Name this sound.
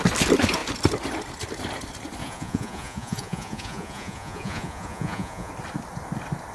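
horse hooves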